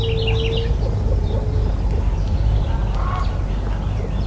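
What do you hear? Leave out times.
Backyard birdsong around a seed feeder.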